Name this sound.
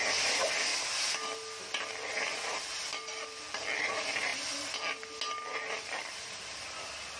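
sizzling pan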